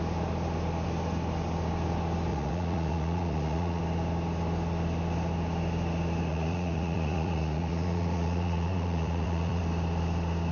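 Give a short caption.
Light aircraft's piston engine and propeller running steadily in flight, heard from inside the cockpit as a loud, even drone.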